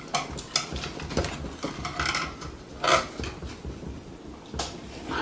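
Small clicks and taps of a screwdriver and screws working against a clear plastic robot collar assembly as a screw is tightened, with a brief louder scrape about three seconds in.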